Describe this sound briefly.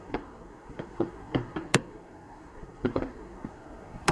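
Fireworks finale.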